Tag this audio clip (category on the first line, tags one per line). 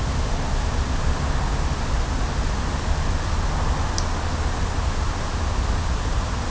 Soundscapes > Nature
nature
field-recording
soundscape
alice-holt-forest
raspberry-pi
natural-soundscape
phenological-recording